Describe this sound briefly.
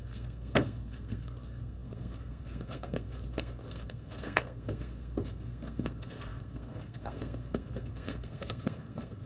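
Baseball trading cards being flipped through and shuffled by hand: light sliding, flicking card sounds with a handful of sharper taps scattered through.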